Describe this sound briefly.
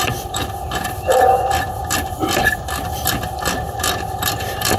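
Hand ratchet clicking in quick runs as a bolt is turned in on the engine.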